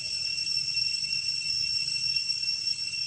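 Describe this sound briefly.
Steady, high-pitched drone of an insect chorus, unbroken throughout, over a low rumble.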